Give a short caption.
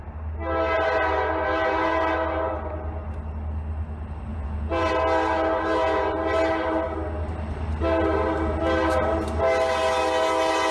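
Diesel freight locomotive's air horn sounding the grade-crossing signal, long, long, short, long, over the steady low rumble of the approaching diesel engines.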